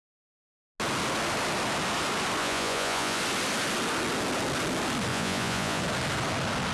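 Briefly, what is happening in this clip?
Loud, steady jet engine noise from F/A-18 fighters on an aircraft carrier's flight deck.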